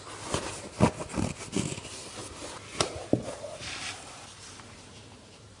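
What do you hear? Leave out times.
Leather and small metal parts handled on a workbench.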